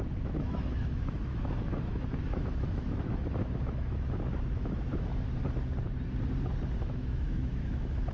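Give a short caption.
Light aircraft's engine and propeller droning steadily, heard from inside the cabin, with wind noise over it.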